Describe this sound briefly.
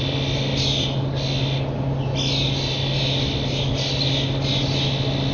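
European starlings calling noisily.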